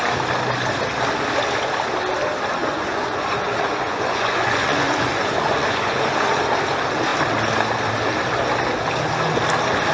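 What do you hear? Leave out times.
Pool water sloshing and lapping in the gutter beside the microphone.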